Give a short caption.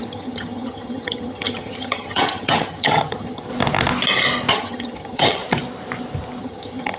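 Metal spoon clinking and scraping against a plate in scattered sharp clicks at irregular intervals, with soft chewing in between.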